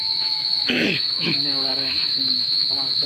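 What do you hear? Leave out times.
Crickets chirring as a steady high-pitched drone.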